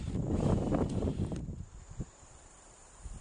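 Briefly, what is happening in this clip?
Steady high-pitched insect drone throughout.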